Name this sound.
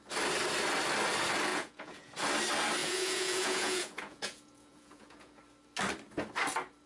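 cordless drill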